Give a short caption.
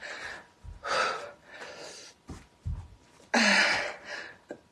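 A woman breathing hard from exertion.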